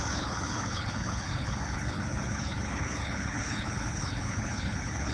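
Steady low outdoor rumble, like distant traffic, with a faint high-pitched chirp repeating about twice a second.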